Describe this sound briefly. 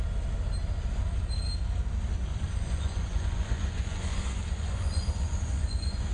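Union Pacific GE ES44AC locomotive's air horn sounds a long blast, a short one and a final long blast as the locomotive passes close by. After the horn, the steady low rumble and wheel noise of double-stack container well cars rolling past.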